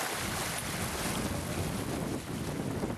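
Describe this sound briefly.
Wind buffeting the microphone over the rush of water along a sailboat's hull as it sails.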